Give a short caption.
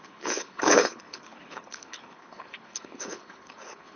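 Close-up eating sounds of a person chewing spicy instant noodles and canned yellow peach, with soft wet clicks of chewing throughout.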